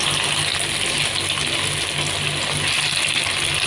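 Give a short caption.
Crumbled tofu and egg sizzling steadily in hot oil in a nonstick wok, with a fine crackle throughout and a spatula turning the mixture now and then.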